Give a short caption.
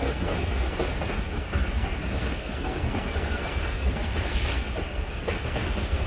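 Pakistan Railways passenger train (the Pak Business Express) running on the line: the steady heavy rumble of the coach, with the clatter of its wheels over the rails, heard from inside the carriage.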